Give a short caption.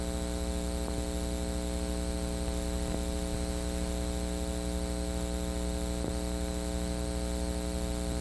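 Steady electrical mains hum with a stack of buzzing overtones and a layer of hiss, with a few faint ticks. This is the sound of a blank, unrecorded stretch of analog videotape playing back through the transfer equipment.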